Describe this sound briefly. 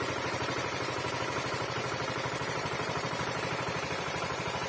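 VST Shakti 130 DI power tiller's single-cylinder diesel engine running under load while its rotary tines churn soil, a rapid, steady knocking drone.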